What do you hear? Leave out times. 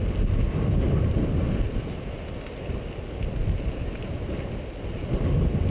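Wind buffeting a mountain biker's camera microphone as the bike rolls fast over dirt singletrack, with rumble from the trail.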